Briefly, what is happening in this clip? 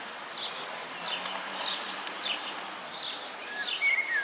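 Outdoor ambience with small birds chirping and singing faintly throughout, in many short calls.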